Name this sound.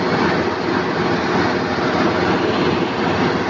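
mobile crane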